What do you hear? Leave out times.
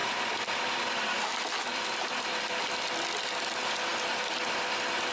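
Tractor-driven hydraulic log splitter running with a steady engine and pump hum.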